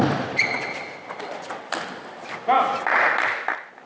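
Table tennis rally: the plastic ball clicking off rubber bats and the table several times, with squeaks of shoes on the court floor, ending in a brief loud vocal burst from a player about three seconds in as the point is won.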